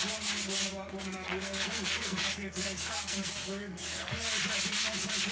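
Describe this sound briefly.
Sanding sponge rubbed by hand back and forth along the edge of a wooden slab, in quick repeated scratchy strokes. A steady low hum runs underneath.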